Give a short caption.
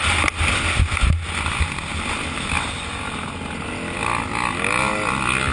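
Motocross dirt bike engine heard onboard, revving up and dropping again and again as the rider shifts and throttles around the track, with sharp knocks as the bike hits bumps.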